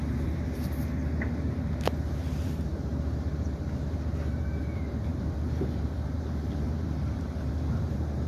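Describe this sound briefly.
Passenger boat's engine running with a steady low drone, heard from the open deck, with a couple of light clicks.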